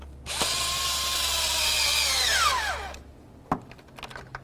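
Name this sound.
electric ratchet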